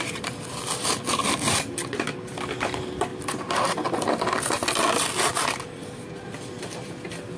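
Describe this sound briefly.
Plastic blister and cardboard backing card of a Hot Wheels package being crinkled and torn open by hand.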